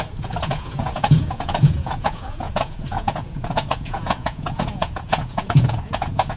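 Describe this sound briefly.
Hooves of a pair of carriage horses clip-clopping steadily on an asphalt road, their beats overlapping in a continuous run.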